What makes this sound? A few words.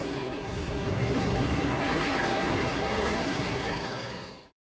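freight train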